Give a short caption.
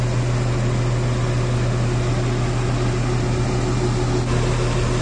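Shacman heavy truck's diesel engine running steadily, driving the hydraulics as the tipped sewage tank's rear door swings open.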